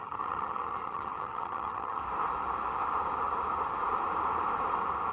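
Shortwave static hissing from the speaker of a Toshiba F11 analog portable receiver while the 16-metre band is tuned between stations. The hiss is steady and loud, strongest in the middle of the range, and grows a little louder about one and a half seconds in.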